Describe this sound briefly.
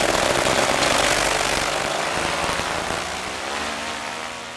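Paramotor engine and propeller running at high power during a launch and lift-off.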